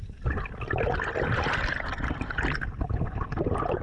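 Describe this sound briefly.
Underwater sound on a reef.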